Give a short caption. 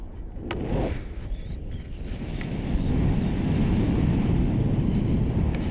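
Wind buffeting the microphone of a selfie-stick camera on a tandem paraglider as it launches and flies.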